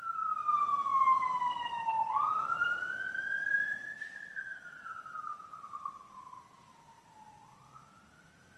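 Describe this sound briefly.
A faint siren wailing.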